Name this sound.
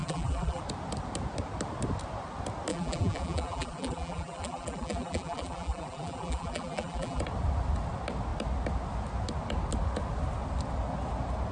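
walking stick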